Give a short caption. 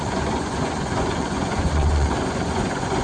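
Crane truck's engine idling steadily.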